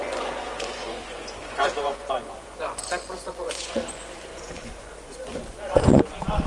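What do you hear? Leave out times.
Sports hall during a stoppage: faint, indistinct players' voices echo in the hall.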